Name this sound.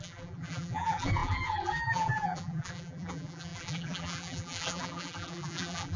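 rooster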